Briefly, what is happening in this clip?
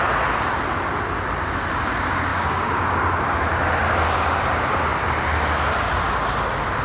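Jet engine noise of a four-engined Airbus A380 on the runway, heard from across the airfield: a steady rush over a low rumble.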